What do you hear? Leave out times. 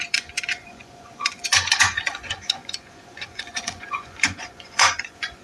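Light, irregular clicks and knocks of small plastic and metal toy train parts being handled: the plastic coach body, its black chassis and small metal pieces tapped and set down on a table, with a few louder knocks. A faint steady hum runs underneath.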